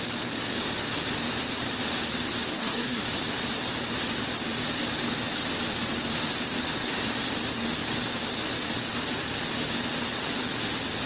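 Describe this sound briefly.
Van's RV-10 single-engine propeller plane in level flight: a steady drone of engine and propeller mixed with rushing airflow, unchanging throughout, with a thin steady high whine above it.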